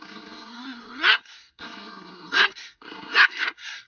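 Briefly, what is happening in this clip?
A chihuahua growling in steady stretches, each breaking off into a sharp, high-pitched bark, several times over: an angry warning display.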